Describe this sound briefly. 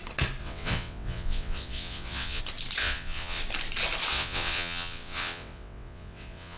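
Shiny foil wrapper of a 2014 Contenders football card pack crinkling and tearing as it is ripped open by hand, with crackly rustles and small clicks as the cards are pulled out.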